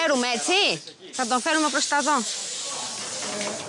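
A person's voice speaking for about two and a half seconds, then a steady hiss.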